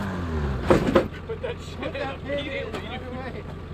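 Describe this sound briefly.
A low, steady engine idle.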